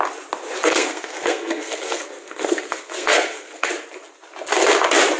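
Clear plastic packaging film crinkling and rustling in irregular bursts as it is pulled off a toy by hand, with a few sharper crackles.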